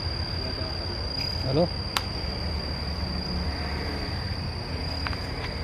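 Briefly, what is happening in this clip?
An insect, cricket or cicada, calling with one steady high-pitched tone that never breaks, over a low rumble.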